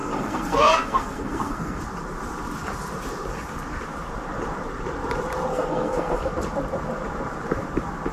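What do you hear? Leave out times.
Backyard hens clucking softly now and then while pecking at a carved pumpkin.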